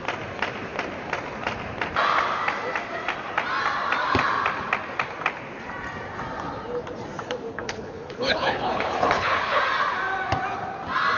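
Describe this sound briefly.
Table tennis ball clicking sharply off rackets and table in quick rallies, with the arena crowd cheering and shouting in several swells between points.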